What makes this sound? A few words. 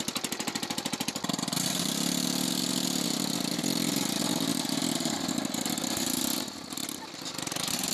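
tractor engine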